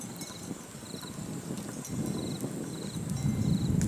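Insects chirping in short pulsed trills, one about every two-thirds of a second, over a low crackling rustle that grows louder about halfway through.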